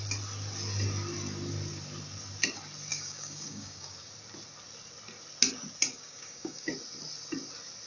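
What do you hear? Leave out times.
Bulgur and tomato sauce sizzling in a pot as it is stirred with a wooden spatula.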